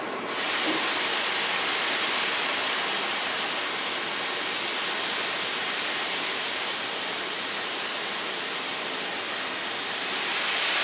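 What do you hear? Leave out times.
Oxy-fuel cutting torch on a track carriage hissing steadily as it cuts a bevel in a steel plate.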